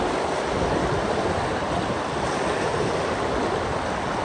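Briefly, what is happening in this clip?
The fast-flowing Lower Deschutes River rushing steadily, with a few brief low thumps.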